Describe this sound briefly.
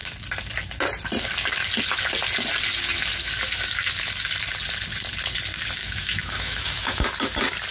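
Food frying in hot oil in an iron karahi (wok) over a wood fire.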